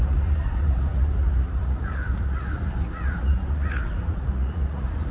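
A crow cawing four times in quick succession, about two seconds in, over a steady low outdoor rumble.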